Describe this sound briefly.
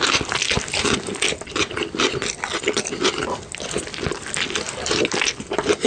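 A person biting into and chewing a large grilled burrito close to the microphone, the mouth sounds full of irregular small sharp crackles and clicks.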